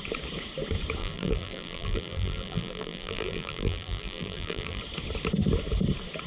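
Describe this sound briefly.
Muffled underwater sound of shallow moving water: irregular low thumps and gurgles of water against the submerged camera.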